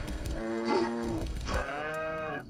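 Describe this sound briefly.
Cow mooing several times: long drawn-out calls.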